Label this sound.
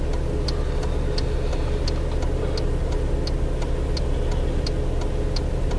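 turn signal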